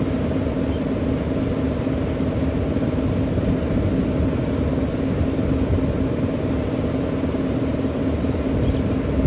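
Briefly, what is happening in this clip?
A large engine or heavy machinery running steadily: an even, low drone with a strong deep hum.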